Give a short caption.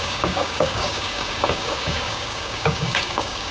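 Diced onion sizzling in hot oil as it is sweated until translucent, stirred with a wooden spoon that knocks against the nonstick pot now and then.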